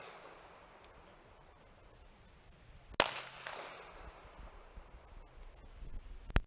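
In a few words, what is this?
gunshot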